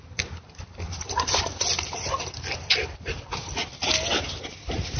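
A Rottweiler puppy and a German Shorthaired Pointer play-fighting at close range: panting and short dog vocalisations over irregular scuffling.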